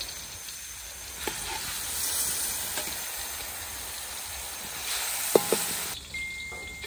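Pieces of tongkol tuna frying in hot oil in a stainless steel wok: a steady sizzling hiss that swells louder twice as more pieces go into the oil, with a few light knocks.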